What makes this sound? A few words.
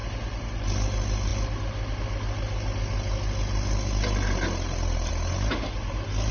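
backhoe loader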